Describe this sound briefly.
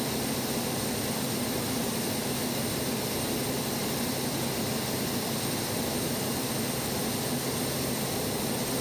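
Quest Kodiak 100's single Pratt & Whitney PT6A turboprop engine and propeller, heard from inside the cabin in flight: a loud, steady drone with a thin high whine above it that holds constant throughout.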